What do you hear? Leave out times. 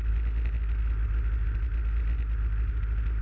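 Aerobatic aircraft's piston engine idling steadily on the ground, its propeller turning, with a deep steady rumble.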